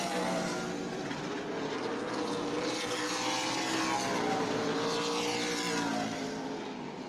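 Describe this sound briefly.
Super late model stock cars' V8 engines racing past at full throttle in a string of pass-bys. Each car swells in loudness and drops in pitch as it goes by.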